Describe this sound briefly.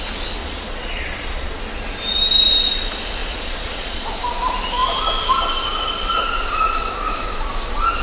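Rainforest ambience of several birds calling.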